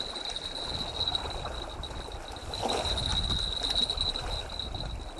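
Wind rumbling on the microphone and small waves lapping against the shore, with a steady high whine.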